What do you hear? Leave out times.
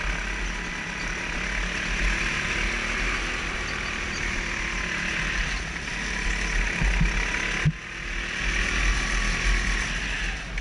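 Go-kart engine running under throttle from the driver's seat, its pitch rising and falling through the laps, over heavy rumble on the microphone.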